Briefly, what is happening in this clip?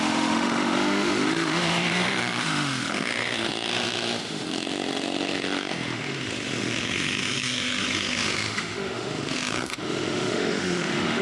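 Kawasaki KFX400 quad's single-cylinder four-stroke engine revving hard and backing off over and over as it accelerates and slows on a dirt track, its pitch rising and falling in repeated sweeps.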